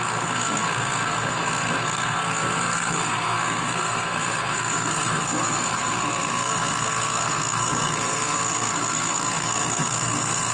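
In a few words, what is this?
CNC router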